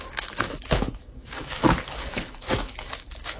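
Packaging on a three-pack of folders crinkling and tearing as it is opened by hand, in irregular crackles.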